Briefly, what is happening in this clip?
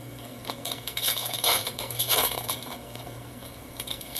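Foil wrappers of trading-card packs being torn open and crinkled by hand.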